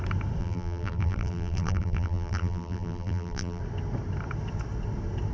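Steady low rumble of a car's engine and road noise heard from inside the moving car's cabin, with scattered small clicks.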